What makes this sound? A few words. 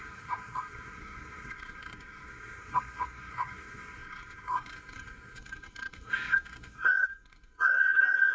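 whistle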